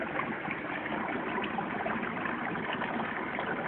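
Steady rush of flowing stream water.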